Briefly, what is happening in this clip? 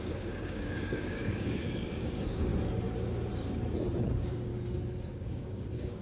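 Container truck's engine running as the truck moves slowly, heard from inside the cab as a steady low rumble.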